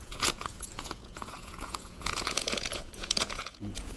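Plastic cooking-oil packet crinkling irregularly as it is handled, opened out and fitted into a glass.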